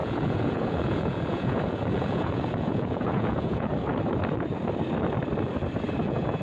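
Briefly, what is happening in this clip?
A motorcycle riding along a road, its engine running under heavy wind noise on the microphone.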